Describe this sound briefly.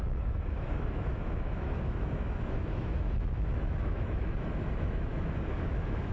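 A 2008 Honda Nighthawk 250, an air-cooled parallel twin, riding at a steady speed: a steady rush of wind on the microphone, with engine and road noise underneath.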